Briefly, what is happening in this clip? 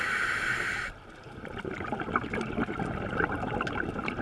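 A scuba diver breathing through a regulator, heard underwater.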